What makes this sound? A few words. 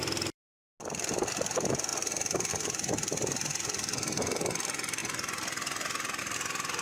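boat motor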